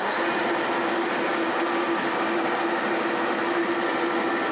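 Wickman 1 3/4-inch eight-spindle multi-spindle automatic screw machine running: a loud, even mechanical din with a steady hum tone.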